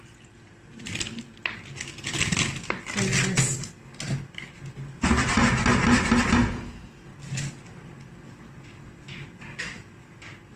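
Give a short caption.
Milk poured from a plastic bottle over raw rice in a clay pot, with knocks and scrapes of the pot against a metal tray.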